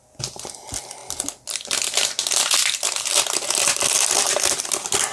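Foil wrapper of a Pokémon TCG Shining Fates booster pack crinkling and tearing as it is pulled open by hand. A few faint handling clicks at first, then dense crackling from about a second in, loudest near the middle, as the wrapper is torn and peeled off the cards.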